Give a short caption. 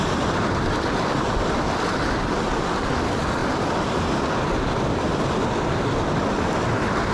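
Ocean surf washing against the rocks, with wind buffeting the microphone.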